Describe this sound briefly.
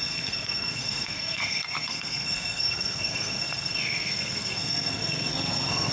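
Steady high-pitched insect drone with about seven short, falling chirps scattered through it, over a low rumbling background.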